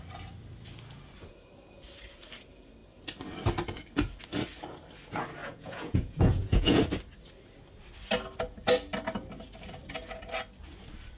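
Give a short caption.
Metal clinking and knocking from a spanner working the rusty nuts and bolts of a 1969 Iwata Minicom air compressor, and loose steel hardware and parts set down on a wooden workbench. The clinks and knocks come irregularly.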